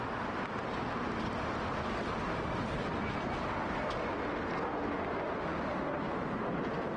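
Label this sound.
jet airliner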